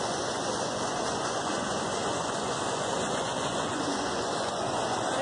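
Fountain jets splashing into a pool, a steady rushing hiss of falling water.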